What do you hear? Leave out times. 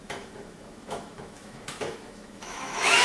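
Light, irregular clicks and taps of screws being fitted into a monitor's VESA mounting holes against a wall bracket.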